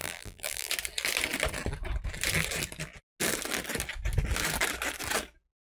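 Inflated latex twisting balloons squeaking and rubbing against each other and the hands as they are twisted and wrapped together. The sharp squeaks and crinkles come in stretches, break off briefly about halfway and stop near the end.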